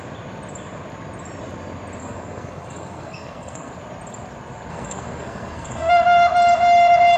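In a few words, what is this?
train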